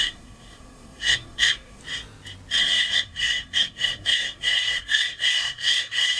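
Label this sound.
hacksaw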